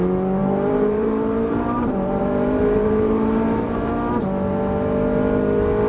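Ferrari 458 Italia's naturally aspirated V8 accelerating hard at full throttle, its pitch climbing steadily through the gears with two quick upshifts, about one and a half seconds in and again about four seconds in, each dropping the revs before they climb again.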